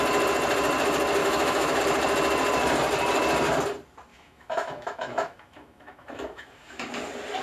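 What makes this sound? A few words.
sewing machine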